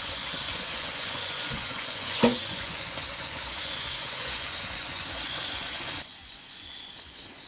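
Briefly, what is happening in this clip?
Steady chorus of forest insects.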